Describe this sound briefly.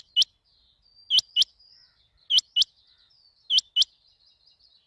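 Rain quail calling.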